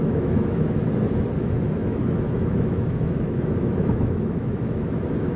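Steady hum of engine and tyre noise inside the cabin of a 2009 Pontiac G6 GXP cruising at highway speed, its 3.6-litre V6 running smoothly under an automatic transmission.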